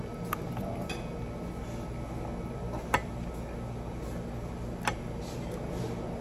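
Cutlery clinking against plates during a meal: three sharp clinks, the loudest about halfway through, over a steady low room hum.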